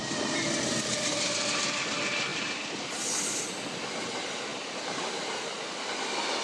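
Amtrak passenger train passing close at speed: a GE P42 diesel locomotive going by, then the steady rush and rumble of Amfleet coaches' wheels on the rails. A brief high-pitched squeal comes about three seconds in.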